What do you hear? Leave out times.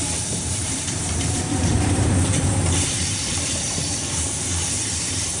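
A Sydney Trains Waratah double-deck electric train runs steadily past and away, its wheels rumbling on the rails.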